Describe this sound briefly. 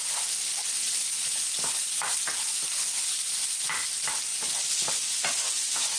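Soyrizo, onion and green bell pepper sizzling in a nonstick frying pan while a wooden spatula stirs them, with scattered scrapes and taps of the spatula against the pan over a steady sizzle.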